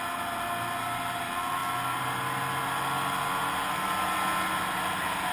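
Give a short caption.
Snowmobile engine running at speed along a trail.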